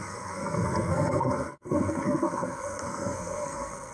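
Scuba diver's exhaled bubbles gurgling from the regulator, heard underwater as a steady noisy bubbling. The sound cuts out briefly about two seconds in.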